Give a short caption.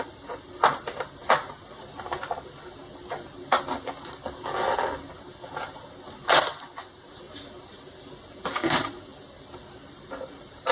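Irregular small clicks and taps of a small screwdriver and screws against a Toshiba Satellite laptop's plastic bottom case as the access-cover screws are backed out and the cover is lifted off.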